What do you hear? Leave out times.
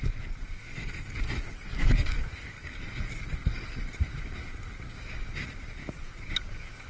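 Mountain bike rolling fast along a dirt singletrack: a steady rumble from the tyres and frame with many small knocks and rattles over bumps, and wind on the microphone.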